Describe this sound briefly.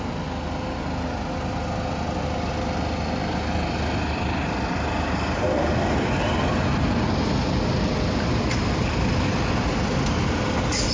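MBTA Green Line Type 7 light-rail trolley rolling past close by, its running noise growing steadily louder as it nears.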